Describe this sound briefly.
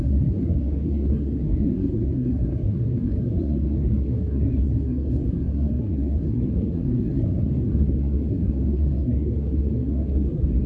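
Steady low rumble of an Airbus A319's CFM56 jet engines and the airflow, heard inside the cabin during the climb after takeoff.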